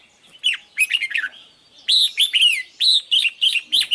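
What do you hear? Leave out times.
Red-whiskered bulbul calling over and over: bouts of quick, bright chirps and whistled notes, many sliding down in pitch, with short pauses between bouts.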